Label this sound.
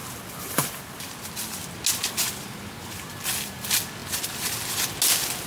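hand tool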